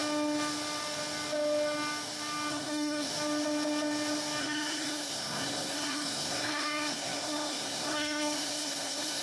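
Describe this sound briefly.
CNC router spindle carving a relief pattern into a wooden door panel. It gives a steady whine over the noise of the bit cutting wood, growing louder in stretches as the cut deepens and eases.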